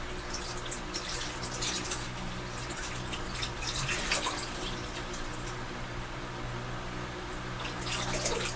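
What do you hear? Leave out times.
Water poured from a plastic gallon jug onto the loose substrate of a snake enclosure, splashing and trickling steadily, to moisten the bedding and raise the humidity. A steady low hum runs underneath.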